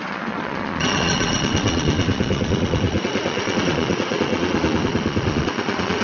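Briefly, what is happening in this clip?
Hydraulic breaker on a Takeuchi TB2150R compact excavator hammering concrete in a fast, even train of blows.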